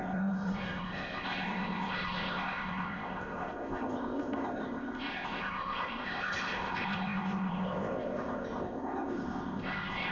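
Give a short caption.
A ring of church bells in full-circle change ringing, half-muffled: each bell's clapper is muffled on one side, so every other stroke sounds dull. Rows of bells strike in steadily changing order, the way bells are rung for mourning or remembrance.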